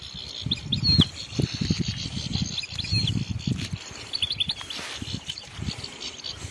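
Footsteps crunching through dry grass and stubble, with a few short, high chirps from European goldfinches scattered through it.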